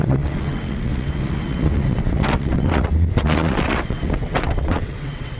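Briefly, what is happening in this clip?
Quadcopter's electric motors and propellers droning steadily, heard through the onboard camera's microphone, with wind buffeting the microphone in repeated gusts.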